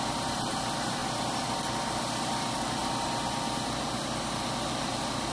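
Steady machine hum with hiss, unchanging in level throughout.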